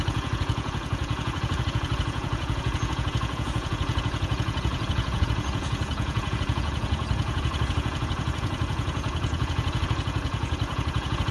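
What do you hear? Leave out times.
A vehicle engine idling steadily: a constant low rumble that does not rise or fall, with no separate knocks or calls standing out.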